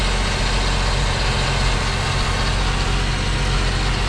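Tipper truck's diesel engine running steadily at low speed while the truck creeps along, heard from inside the cab.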